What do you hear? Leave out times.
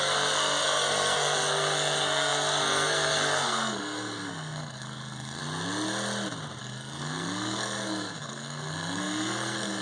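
Ford big-block stroker V8 in a mega truck at full throttle, pulling a weighted sled.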